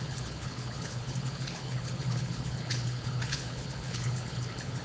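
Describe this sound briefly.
Tap water running faintly into a washbasin, with the soft wet sounds of soapy hands rubbing together and a steady low hum underneath.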